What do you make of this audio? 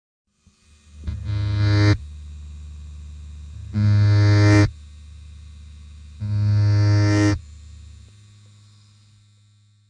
ELECArc-int 3ZAPS ASD lib-zoom-piezzo-stephan
buzz, distorted, techno, zap